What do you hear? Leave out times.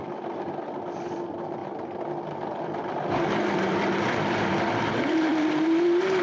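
Electric blender running, puréeing a batch of the cooked cabbage brown-sauce mixture.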